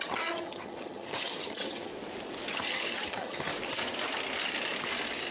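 Mountain bikes rolling slowly on a dirt trail: the rear freehub clicks as the wheels turn without pedalling, with tyres scuffing the dirt and a few scattered clicks.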